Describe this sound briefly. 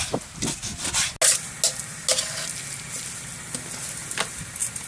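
Food preparation sounds: a string of irregular clinks and knocks from a metal pot and utensils, with food being stirred and handled.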